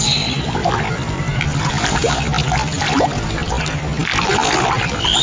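Pond water trickling and splashing at the bank as a fishing line is handled, with a louder splash about four seconds in, over a steady low hum.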